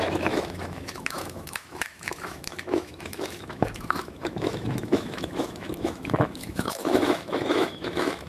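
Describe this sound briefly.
Close-miked eating of pani puri: crisp, hollow fried puri shells cracking and crunching between the teeth, with wet chewing. The crunching runs continuously.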